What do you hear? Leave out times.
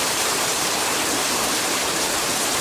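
Heavy rain falling steadily, a dense even hiss of rain on surfaces.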